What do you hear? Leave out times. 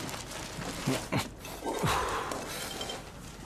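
Plastic bag rustling and crinkling as cloth is handled and pushed into it.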